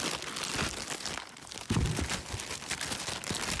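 Clear plastic wrapping crinkling as it is handled and pulled off a new brake rotor, with a single thump about halfway through.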